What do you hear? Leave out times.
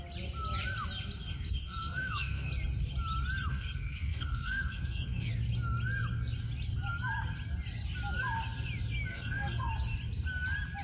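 Birds calling over a steady outdoor background.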